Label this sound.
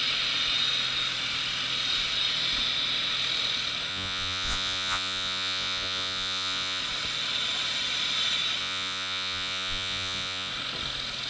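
helicopter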